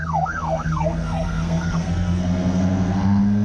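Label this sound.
rally car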